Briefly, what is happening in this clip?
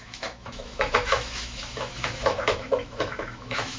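Handling noise from unpacking a coffee maker: plastic wrapping crinkling.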